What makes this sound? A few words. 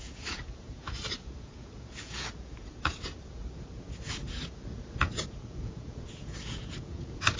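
trading cards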